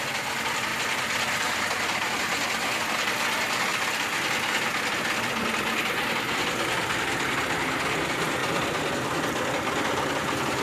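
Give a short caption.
Steady engine noise from a truck-mounted thermoplastic road marking machine running as it lays a line, with a dense hiss over a low hum.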